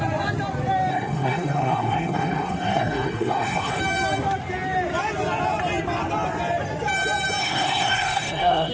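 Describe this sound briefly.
Vehicle horn honking amid street crowd noise.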